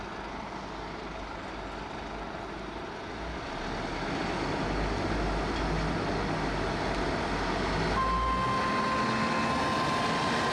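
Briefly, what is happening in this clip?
Scania P280 fire engine's diesel engine pulling away and passing.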